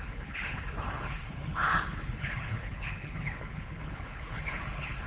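A crow cawing: a run of short, harsh caws about two a second, the loudest about two seconds in.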